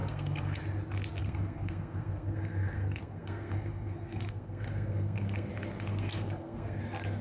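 A small plastic sachet crinkling and crackling in the hands as it is squeezed out, in soft irregular clicks, over a steady low hum.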